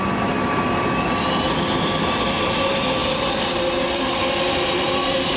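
Trenitalia Frecciabianca electric train pulling away from the platform: a steady rumble of the running train with electric whines, a higher one fading out and a lower one coming in about halfway.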